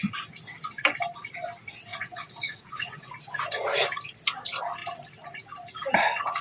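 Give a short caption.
A pot of sinigang boiling hard, with irregular bubbling and gurgling. A metal spoon stirs it and clinks against the stainless steel pot now and then.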